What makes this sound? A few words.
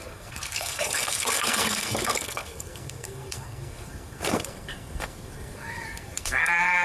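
goat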